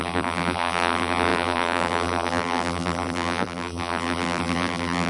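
Loud, steady rush of typhoon-force wind and heavy driving rain, the wind buffeting the microphone.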